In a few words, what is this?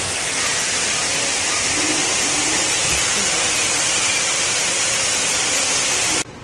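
water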